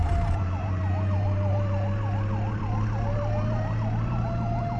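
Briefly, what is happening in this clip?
Fire engine siren.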